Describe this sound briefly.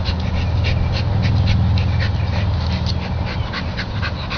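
A dog panting quickly and steadily, over a low steady hum.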